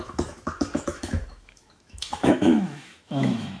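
Close-up wet mouth sounds of chewing a mouthful of fufu with slimy okra soup: a quick run of sticky clicks and squelches in the first second or so. In the middle comes a drawn-out hummed "mm" of enjoyment, the loudest sound, and another short one near the end.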